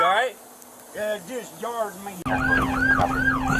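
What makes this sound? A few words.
siren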